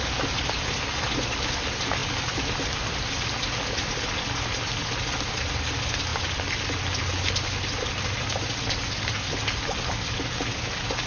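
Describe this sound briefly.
Steady rain falling, with a dense hiss and scattered small drop ticks over a low steady rumble.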